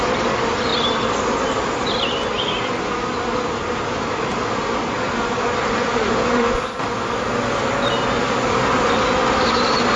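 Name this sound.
buzzing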